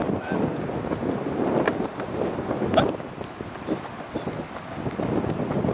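Wind buffeting the camera microphone, a steady low rumble, with two short sharp clicks about two and three seconds in.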